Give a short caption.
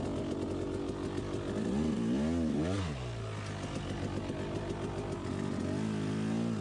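Dirt bike engine running while riding off-road trails, its pitch rising and falling as the throttle is worked.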